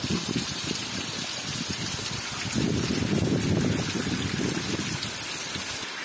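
Heavy rain falling, with runoff water gushing and splashing. The splashing is loudest around the middle, and its low part drops away near the end while the rain hiss goes on.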